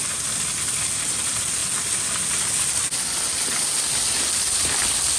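Steady hiss of a small waterfall splashing onto beach shingle, slowly growing louder.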